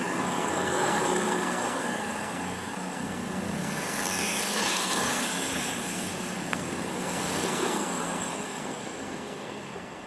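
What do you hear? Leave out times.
Class 221 Super Voyager diesel-electric train passing along the platform.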